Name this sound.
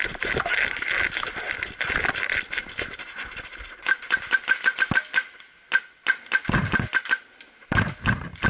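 paintball gun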